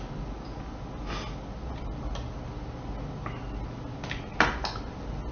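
Computer mouse and keyboard clicks: a handful of short, sharp taps spread out, the loudest a little over four and a half seconds in, over a low steady hum.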